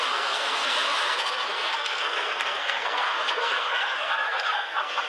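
Sitcom audience laughter, many people laughing at once, steady throughout.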